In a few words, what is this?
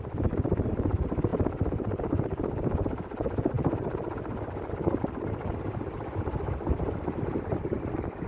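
ceiling fan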